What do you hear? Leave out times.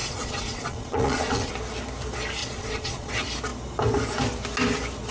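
Wooden spatula stirring and scraping thick tomato sauce around a nonstick pan, with scattered sharp knocks of the spatula against the pan.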